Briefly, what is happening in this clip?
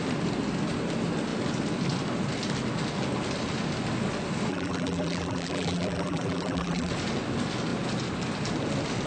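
A long consist of model diesel locomotives rolling steadily along model railroad track: an even whirring rush of wheels and motors with faint light clicking.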